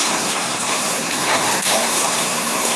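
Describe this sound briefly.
Bottle washing machine running: a steady hiss of spraying water.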